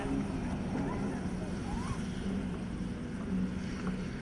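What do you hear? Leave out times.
Voices talking, unclear and not close, over a steady outdoor background hum.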